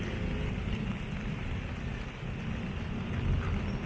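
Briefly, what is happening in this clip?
Traffic on a rain-wet street: a steady hiss of rain and tyres.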